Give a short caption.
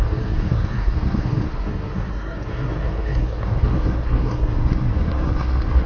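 Steady low rumble of wind and road noise picked up by a camera mounted on a moving motor scooter, with the scooter's engine running underneath.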